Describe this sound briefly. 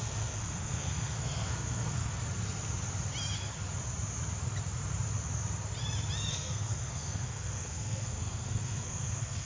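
Outdoor ambience: a steady high-pitched insect drone, a low rumble underneath, and a few short rising chirps from birds or small animals now and then.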